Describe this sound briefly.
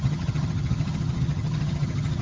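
Polaris ATV engine idling steadily, with an even low exhaust pulse.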